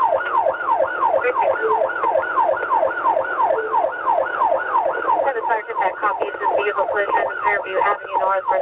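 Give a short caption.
Police car siren: a slow wail that falls and rises again.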